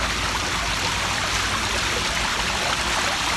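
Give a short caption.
Water bubbling up out of several ceramic urns in an urn fountain and trickling and splashing down their sides into a gravel basin.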